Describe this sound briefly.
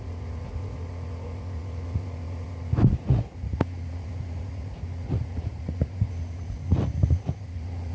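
Steady low electrical hum, broken by a handful of short clicks and knocks.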